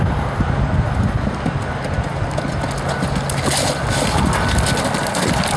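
Muffled hoofbeats of an Irish Draught x Thoroughbred horse cantering on turf, a little louder near the end.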